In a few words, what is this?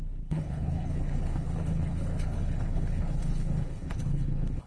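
breaking glass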